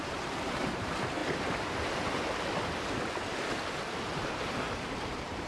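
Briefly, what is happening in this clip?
Strong sea waves washing against a rocky shore: a steady, unbroken rush of surf.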